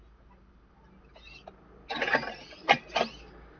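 FTC competition robot's motors and servos whirring in short spurts as it grabs a cone, retracts its linear slides and swings the intake arm back to hand the cone to the outtake, starting a little over a second in, with a sharp click just before three seconds.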